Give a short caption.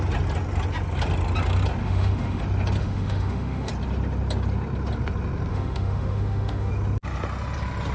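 Sonalika 42 DI RX tractor's diesel engine running under load as it hauls a trailer full of soil.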